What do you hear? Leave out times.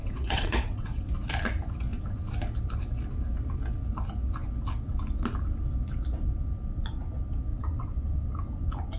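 Jindo dog chewing a dried chicken foot: irregular crunches of the dry bone and skin, coming in clusters with short pauses between.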